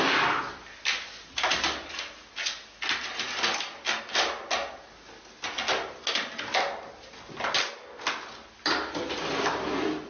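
Plastic clicks and knocks as the white front cover and housing of a heat-recovery extractor fan are handled and fitted back into place: a string of short sharp taps with some rubbing between them.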